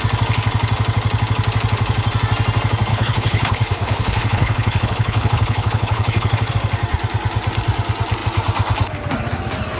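Yamaha R15's single-cylinder four-stroke engine idling with an even, rapid putter of about ten beats a second, the bike standing still. The engine sound drops away abruptly near the end.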